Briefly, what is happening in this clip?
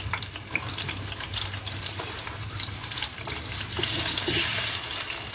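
Tomato halves, green chile and onion sizzling and crackling in hot oil in a stainless-steel pan as the pieces are dropped in.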